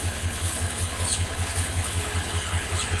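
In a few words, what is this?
locomotive engine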